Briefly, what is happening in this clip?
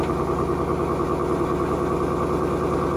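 2019 Ford Mustang GT's 5.0-litre V8 idling steadily through its stock exhaust shortly after its first cold start.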